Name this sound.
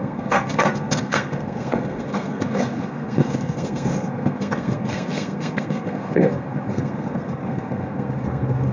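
cling film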